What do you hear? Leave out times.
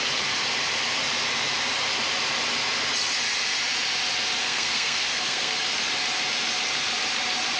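Band sawmill blade cutting lengthwise through a teak log: a loud, steady, hissing saw noise with the machine running underneath.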